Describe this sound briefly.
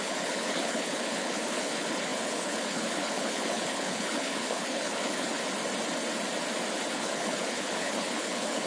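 Steady rush of water from a shallow rocky stream tumbling in small cascades over boulders, even and unbroken with little deep rumble.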